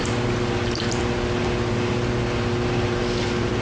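Electric potter's wheel running with a steady hum, with faint wet sounds of clay and water under the hands as the wall of a bowl is pulled up.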